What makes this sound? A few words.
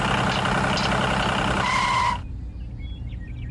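toy tractor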